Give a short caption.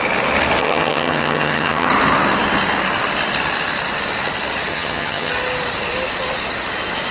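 Engine sound module of a 1/10-scale RC Jeep Wrangler JK Rubicon playing a recorded engine through its small speaker, idling and rising with the throttle as the truck crawls.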